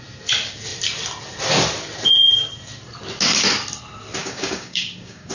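Breathing and mouth sounds of a person eating close to the microphone, in short scattered soft bursts, with a brief high squeak about two seconds in. Near the end, a knock and a click as a plastic drink bottle is picked up off the table.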